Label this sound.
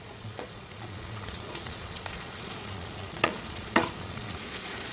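frying food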